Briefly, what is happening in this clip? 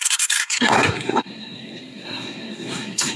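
A metal spoon and a stone pestle clinking and knocking against a granite mortar as shredded papaya salad is tossed and lightly pounded. Sharp knocks lead into a rapid run of clinks.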